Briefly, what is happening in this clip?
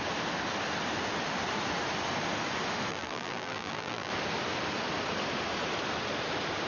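Waterfall pouring down a rock gorge: a steady, loud rush of falling water.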